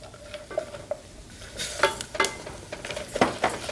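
A wooden spoon stirring slivered almonds and whole spices in ghee in a heavy pan, with scattered knocks and scrapes against the pan that come thicker from about two seconds in.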